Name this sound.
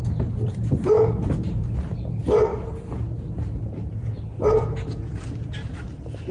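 dog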